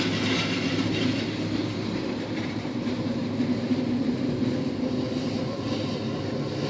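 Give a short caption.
Boeing 767 jet engines running as the airliner taxis: a steady rumble with a thin high whine.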